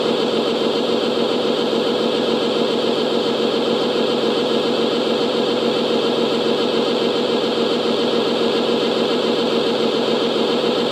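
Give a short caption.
Radio-controlled model airport fire truck running with a steady, unchanging mechanical hum while its roof water cannon sprays a continuous jet.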